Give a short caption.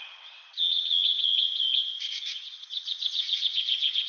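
Songbirds chirping and singing.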